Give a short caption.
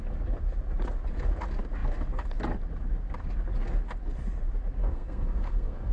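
Chevy Silverado 4x4 pickup driving over a rough, rocky dirt road, heard from inside the cab.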